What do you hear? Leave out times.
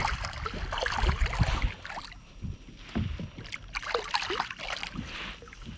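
A hooked bass being fought and reeled in beside a kayak: water splashing and rod-and-reel handling noise, with wind buffeting the microphone.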